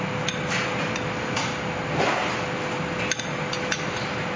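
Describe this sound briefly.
A metal spoon clinks and taps against porcelain bowls as diced tuna is spooned out, a scatter of short sharp taps. Under them runs a steady whoosh of commercial-kitchen ventilation with a constant hum.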